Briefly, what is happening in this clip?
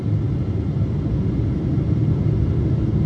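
Steady cabin roar inside a Boeing 777-200 on approach, heard from a window seat over the wing: engine and airflow noise.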